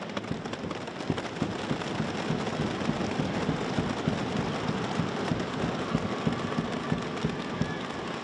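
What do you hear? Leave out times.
Many children striking and shaking homemade percussion instruments made from recycled material, together making a dense, rapid crackling clatter that imitates a mascletà firecracker barrage.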